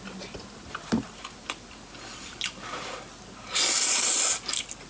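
A person slurping saimin noodles off chopsticks: one loud slurp lasting about a second, a little before four seconds in, after a few faint clicks.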